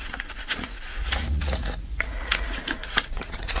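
Paper dollar bills being handled and counted out by hand: rustling of banknotes with scattered short soft clicks, and a dull low bump about one and a half seconds in.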